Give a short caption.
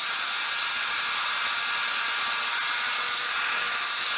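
Hammer drill turning a 4-inch core bit dry through a concrete curb: a steady, loud running with a high whine.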